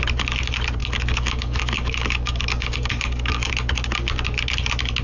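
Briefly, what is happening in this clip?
Typing test on the Havit mechanical keyboard with light tactile Huano Brown switches: a fast, steady run of keystroke clacks.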